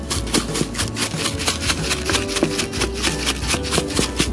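Steak spice being shaken from a shaker onto a raw steak on a plate: a quick, even run of rattling shakes, several a second.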